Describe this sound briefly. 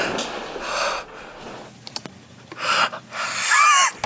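Breathy gasps and giggling from a dubbed voice.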